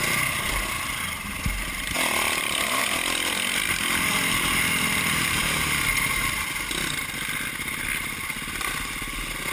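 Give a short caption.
Motocross dirt bike engine running hard, heard on board, its note rising and falling as the rider accelerates and backs off over the track, with chassis clatter throughout.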